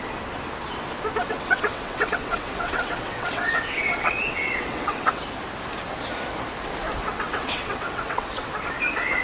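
Hen giving quacky clucks in two flurries of short calls a few seconds apart: the protest of a hen carrying a worm while another hen chases her for it.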